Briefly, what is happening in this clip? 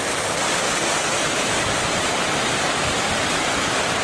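Water rushing over a small weir beneath a stone bridge.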